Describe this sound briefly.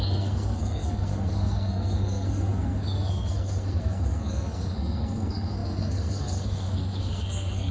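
Several songbirds singing, with quick high chirps and twittering phrases coming one after another, over a steady low background hum.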